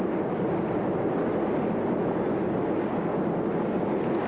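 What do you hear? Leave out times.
Steady rumbling din of a large indoor arena, with no single sound standing out.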